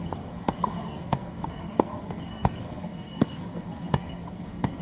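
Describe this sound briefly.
A soccer ball being juggled on the feet, kept up without a break.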